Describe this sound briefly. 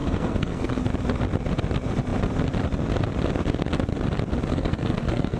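KTM motorcycle engine running steadily at around 100 km/h, heard under heavy wind rush on the microphone.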